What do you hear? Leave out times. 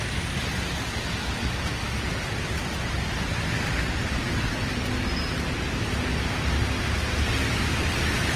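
Steady rushing hiss of a city street in a wet snowstorm, with a low rumble underneath: tyres on slushy pavement and falling wet snow. It swells and eases a little as vehicles pass.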